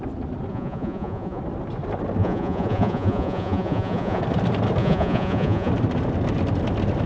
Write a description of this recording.
recorded july 4th, 2008. project: "hasenbrot - a private sound diary"